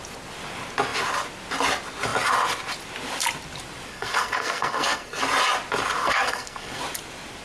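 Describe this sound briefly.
Kitchen food preparation: scattered, irregular knocks, clinks and short scrapes of utensils and dishes on a counter.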